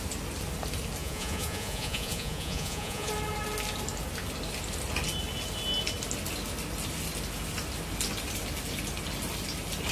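Besan-coated fish sizzling and crackling as it shallow-fries in hot mustard oil in a flat pan, a steady dense crackle.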